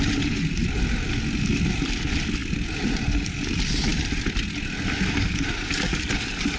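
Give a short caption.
Mountain bike riding down a dirt trail: a steady low rumble of tyres on the ground with scattered clicks and rattles from the bike.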